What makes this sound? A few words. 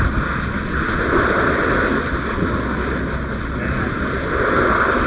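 fire truck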